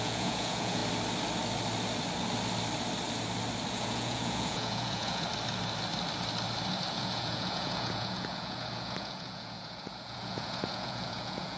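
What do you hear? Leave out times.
Massey Ferguson 165 tractor running steadily under load while driving a wheat straw chopper through stubble, the engine's hum and the chopper's noise together.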